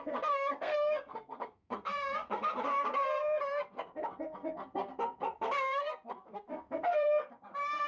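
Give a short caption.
A flock of hens clucking loudly in a dense chorus of short, repeated calls that overlap with hardly a pause, with a rooster crowing among them.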